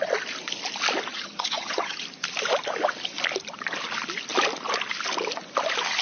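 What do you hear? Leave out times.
Small irregular splashes and trickles of shallow swamp water, a scatter of short wet strokes with no steady rhythm.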